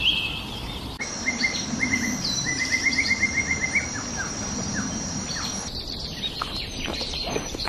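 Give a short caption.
Different birds calling and singing in short stretches.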